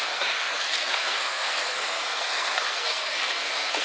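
Steady rushing and splashing of sea water churned up beside a boat.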